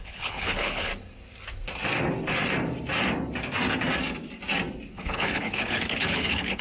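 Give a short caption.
Old cloth headliner being torn and pulled away from a truck cab roof: a string of irregular tugs, the fabric rubbing and scraping against the roof and its wire support rods.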